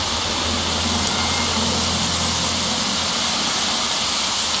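Steady rain falling on a wet street, an even hiss with a low rumble underneath.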